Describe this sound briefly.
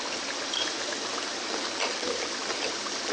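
Chicken feet deep-frying in hot oil in a metal wok: a steady sizzle, with metal tongs repeatedly clicking and scraping against the wok as the pieces are turned and lifted out.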